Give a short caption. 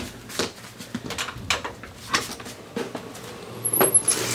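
Footsteps walking through a room as a series of irregular knocks.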